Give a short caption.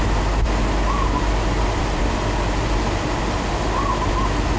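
Steady low room hum with a few faint clicks.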